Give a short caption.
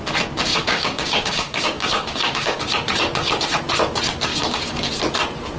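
A deck of tarot cards being shuffled by hand.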